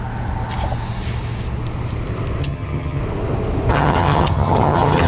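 Steady low outdoor rumble with a few sharp clicks. About three and a half seconds in, the rumble grows louder and stays that way.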